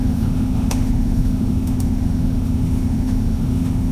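A steady low hum with a few faint short clicks, about one and two seconds in.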